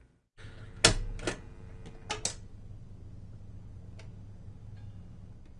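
Automatic record changer of a 1965 Grundig radiogram starting up: several sharp clicks from the start button and changer mechanism about a second in, then a steady low hum as the turntable runs and the tonearm swings across, with a couple of faint clicks later.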